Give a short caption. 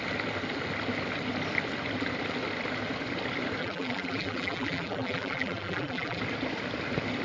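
Small brook fed by a groundwater resurgence: water running steadily and splashing over stones and a small mossy drop.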